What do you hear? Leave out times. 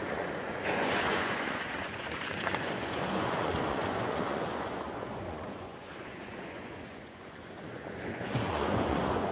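Small sea waves breaking and washing up over a beach of rounded pebbles.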